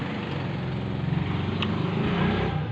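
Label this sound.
engine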